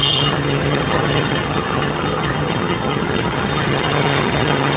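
Steady low engine rumble of street traffic, with a short high chirp at the start and a few faint light clicks.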